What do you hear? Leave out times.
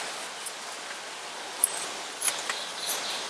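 Raindrops popping on a tarp shelter overhead.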